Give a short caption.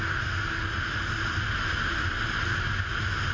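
Ski-Doo Renegade 900 ACE snowmobile's three-cylinder four-stroke engine running along a trail under way.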